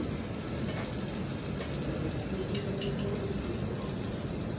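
Steady low background rumble with a few faint, brief clicks about a half to two and a half seconds in.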